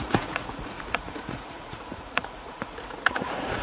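Hooves of Jersey cows galloping over snow-covered ground: a handful of scattered, irregular thuds.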